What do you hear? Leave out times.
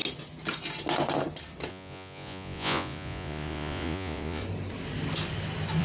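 Scattered clicks and knocks of metal chassis parts and a small circuit board being handled as a Sony VCD component is taken apart.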